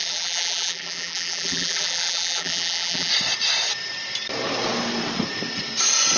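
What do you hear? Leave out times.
Wood-turning gouge cutting into a wooden vase blank spinning on a lathe, a rough scraping chatter in uneven passes with short breaks.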